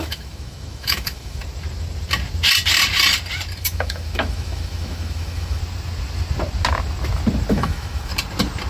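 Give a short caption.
Ratchet wrench clicking in short runs as the 10 mm muffler fasteners are worked loose on a Husqvarna 394XP chainsaw, with scattered metal clicks and taps from handling the parts, over a steady low hum.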